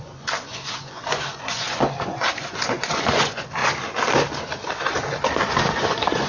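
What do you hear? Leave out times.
A small cardboard box being handled, turned over and opened: scattered taps, clicks and scrapes.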